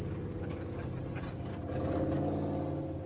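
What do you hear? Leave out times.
Engine of a monster truck ride vehicle running under load, heard from the open passenger seats.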